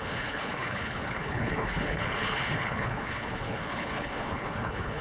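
Wind buffeting the microphone: a steady rushing noise with an uneven low rumble that swells for a moment about two seconds in.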